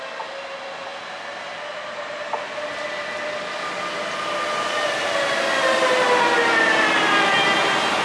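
Electric locomotive of a regional express passing close, its drive whining in several tones that slide down in pitch as it goes by, over rising rail and wheel noise.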